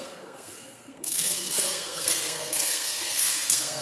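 Cut-and-thrust swords clashing in a fencing exchange: a sudden run of metallic clatter and clicks starting about a second in, with several sharper strikes.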